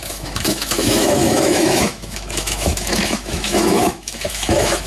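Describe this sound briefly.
A cardboard box being opened by hand: flaps scraping and bending, paper leaflets rustling, and scattered short knocks as it is handled on the counter.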